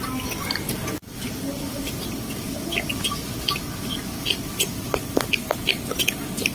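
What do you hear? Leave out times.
Baby macaque sucking milk from a feeding bottle: faint, irregular wet smacking and clicking at the teat.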